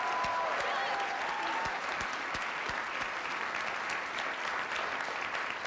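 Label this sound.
applause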